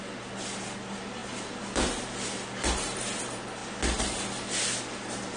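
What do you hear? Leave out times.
Gloved punches landing on a heavy punching bag in about a dozen short flurries of jabs and combinations.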